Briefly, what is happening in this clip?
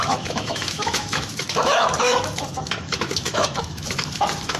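A flock of Aseel chickens clucking and giving short calls at intervals, over many quick sharp clicks of beaks pecking at feed and the feeder.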